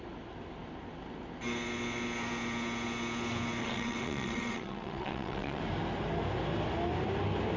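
Inside an Ikarus 280.49 bus: a steady electric warning buzzer sounds for about three seconds, typical of the door-closing signal at a stop. Then the diesel engine revs up with rising pitch as the bus pulls away.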